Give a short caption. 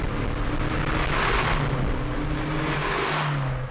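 Nissan Skyline DR30 RS Turbo's FJ20ET turbocharged four-cylinder engine accelerating under load.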